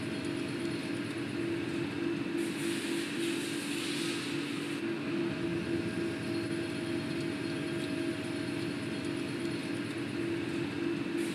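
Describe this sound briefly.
CNC lathe turning a crankshaft: a steady machine hum with a continuous mid-pitched tone.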